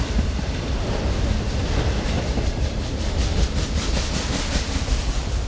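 Freight train of autorack cars passing close by: a steady rumble of steel wheels on rail, with a run of rhythmic clickety-clack about three and a half seconds in as the wheels cross rail joints.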